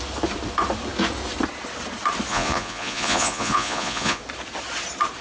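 Horse tack being pulled off wall racks: scattered light knocks and clicks as the saddle, saddle pad and buckles are handled, with a louder cluster of knocks near the end.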